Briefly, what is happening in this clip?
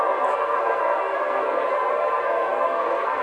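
A steady, chime-like ringing of a grade crossing bell.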